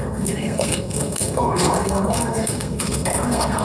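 Slime squeezed and kneaded between the hands, making quiet sticky clicks and pops, with one sharper pop about one and a half seconds in.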